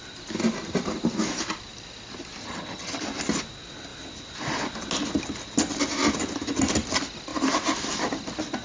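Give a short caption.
Blue masking tape being peeled in strips off a model rocket's body tube and fins: short crackly rips and rustles that come and go with pauses between.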